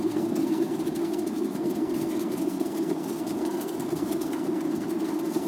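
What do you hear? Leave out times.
Skateboard wheels rolling fast over a path, a steady hum with faint ticks, unchanging throughout.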